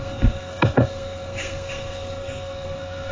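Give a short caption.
Irregular soft knocks and sharp clicks close to the microphone, scattered through, over a steady electrical hum.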